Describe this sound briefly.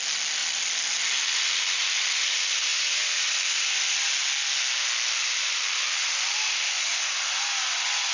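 Multi-engine modified pulling tractor under full throttle dragging the weight sled down the track, a loud, steady engine roar.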